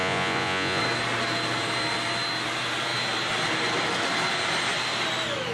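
Shark Rocket UV450 upright vacuum running steadily on its lowest setting, with a high whine over the rush of air. Near the end it is switched off and the motor winds down, the whine falling in pitch.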